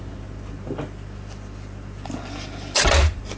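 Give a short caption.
Crafting tools being handled on a manual die-cutting machine's platform: a light click.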